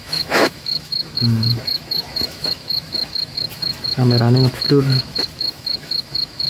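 A cricket chirping steadily, a high note pulsing evenly several times a second. A sharp knock just under half a second in, and low voices talking briefly in the background.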